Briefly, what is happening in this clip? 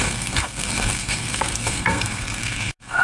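Fried rice sizzling in a hot wok while it is stirred and tossed with a wooden spatula, the spatula scraping and knocking against the pan.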